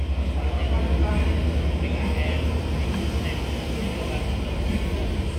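A loud, steady low mechanical rumble, like a motor vehicle running close by, with faint voices underneath.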